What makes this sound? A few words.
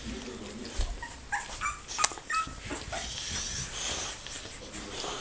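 puppy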